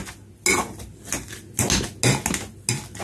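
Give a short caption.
Metal wire potato masher mashing boiled potatoes in a glass bowl: an irregular run of clicks and knocks as the masher strikes the bowl.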